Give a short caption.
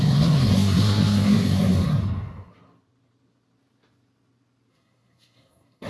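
The Jeep Grand Cherokee's supercharged 4.0-litre engine running, rising steadily.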